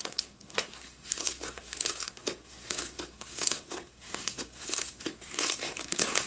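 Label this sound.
slime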